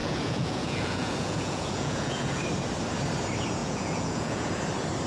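Steady rushing outdoor background noise, with a few faint, short, high bird chirps scattered through it.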